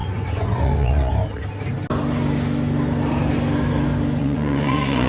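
A few faint squeaks from piglets over a low rumble. About two seconds in, this cuts to a steady low mechanical hum with several held tones.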